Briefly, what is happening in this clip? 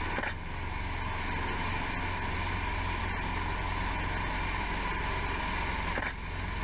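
Airbus Helicopters H225M twin-turboshaft helicopters running on a ship's flight deck, a steady loud turbine and rotor noise with a deep rumble, as one of them lifts off into a hover.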